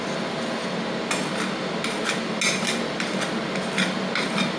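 Metal spatula striking and scraping on a stainless steel rolled-ice-cream cold plate through a thin frozen sheet: a string of short sharp clicks, starting about a second in and loudest about two and a half seconds in, over a steady low hum.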